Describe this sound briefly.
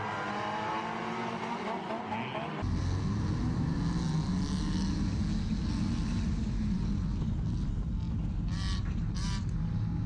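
Race car engines revving as the cars circle a dirt oval.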